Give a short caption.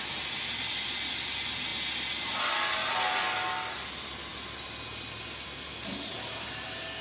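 PVC profile extrusion line running.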